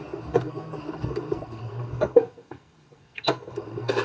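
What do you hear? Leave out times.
Janome Continental M7 computerized sewing machine stitching through fabric.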